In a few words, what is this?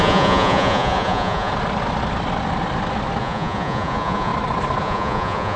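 truck engine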